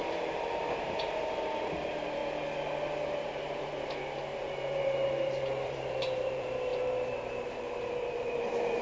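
Seibu New 2000 series electric train running at speed, its traction motors and gears whining, with the whine slowly falling in pitch as the train slows. A few sharp clicks from the wheels over the track come through, the loudest near the end.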